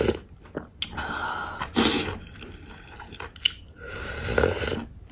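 A person eating instant ramyeon close to the microphone: wet chewing and mouth sounds in about four short bouts.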